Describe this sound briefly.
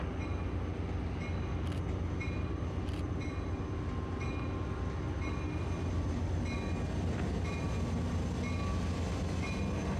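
Diesel locomotives running slowly past at close range, their engines' heavy drone growing louder as they come alongside.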